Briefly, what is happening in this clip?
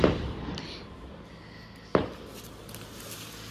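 Anar (flowerpot fountain firework) hissing as it sprays sparks.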